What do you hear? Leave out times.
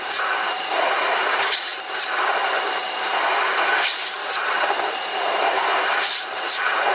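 Vintage Karger metal lathe running under its new frequency drive while a carbide tool turns a small steel part, a steady machine noise with a high whine and irregular scrapes as chips come off.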